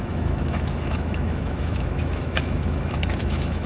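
Eating sounds: a bite into a seeded flatbread wrap and chewing, with scattered small clicks and crackles of the paper wrapper. Under it, a steady low rumble of a car's interior.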